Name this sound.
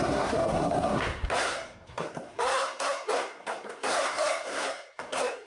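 skateboard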